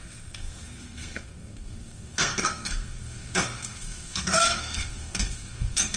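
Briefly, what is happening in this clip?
A spatula scraping and stirring egg whites in a frying pan.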